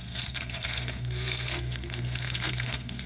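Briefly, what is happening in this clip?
Thin plastic wrapper crinkling and tearing as a disposable plastic spoon is unwrapped.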